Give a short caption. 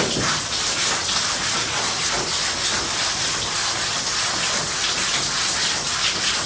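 Hand brush scrubbing wet, soapy kimono cloth on a steel washing table in traditional araibari washing, over a steady hiss of running and splashing water.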